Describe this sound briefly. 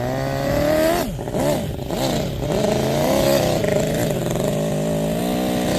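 Toyan FS-L400BGC miniature water-cooled inline four-cylinder gasoline engine running in an RC 6x6 truck as it drives, its pitch rising and falling again and again as the throttle is opened and eased off.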